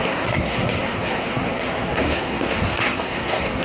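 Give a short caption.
Bubble wrap around a small box being cut with a utility knife and pulled apart by hand: scattered faint crinkles and light clicks.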